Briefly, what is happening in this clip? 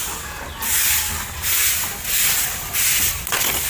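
Plastic sheet crinkling and rustling in repeated bursts as it is lifted and handled over a heap of cut cassava leaves.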